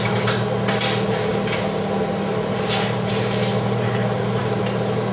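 Steady low electrical hum with a few faint, scattered clicks and light handling noise on top.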